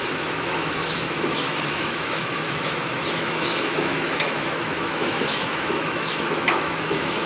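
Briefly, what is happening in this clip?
Construction-site din.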